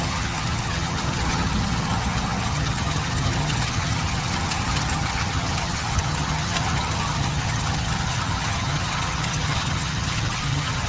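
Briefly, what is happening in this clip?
Chicken sizzling steadily in a hot cast-iron skillet under a heap of cabbage.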